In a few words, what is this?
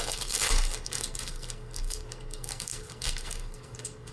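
card pack wrapper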